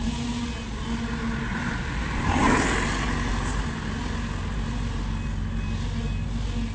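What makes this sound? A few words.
car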